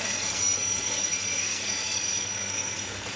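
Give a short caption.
Freight train of loaded hopper wagons rolling past close by: a steady wheel-on-rail rumble and clatter.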